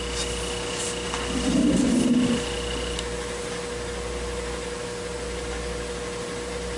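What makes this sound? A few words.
electrical hum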